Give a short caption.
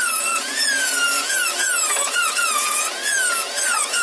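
Handheld rotary tool with a small ball burr carving window recesses into a wooden fuselage. It starts as a rough, steady grinding noise.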